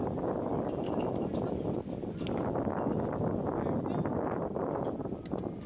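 Indistinct chatter of baseball spectators, many voices blending with no words standing out, with a few sharp clicks about two and a half seconds in and again near the end.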